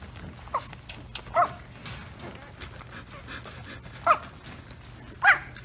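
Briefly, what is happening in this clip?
Newborn Samoyed puppies squeaking as they nurse.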